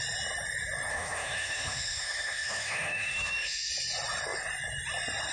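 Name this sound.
insects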